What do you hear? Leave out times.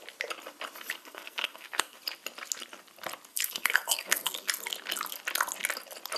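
Wet chewing and mouth sounds of someone eating rapokki (rice cakes and ramen noodles in spicy sauce), with dense small smacks and clicks throughout.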